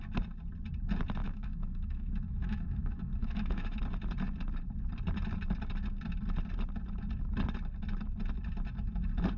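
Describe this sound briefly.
Cargo tricycle rolling along a tarmac street, heard through a camera fixed to its metal frame: a steady low road rumble from the tyres, with frequent clicks and knocks as the frame rattles over the bumps.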